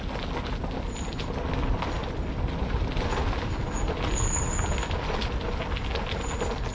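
Bicycle tyres rolling over a dirt and gravel path, with scattered rattles and small knocks from the bike and a heavy rumble of wind on the microphone. It quietens near the end.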